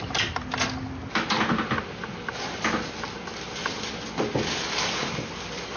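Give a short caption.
Front door being opened, with sharp latch clicks and knocks, and the crinkly rustle of a plastic mailer package being carried in through it.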